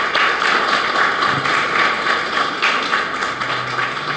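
Audience applauding, a dense patter of many hands clapping that eases off a little toward the end.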